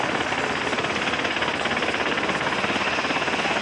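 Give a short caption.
Helicopter rotor beating rapidly and evenly, a steady chop over a broad rushing noise.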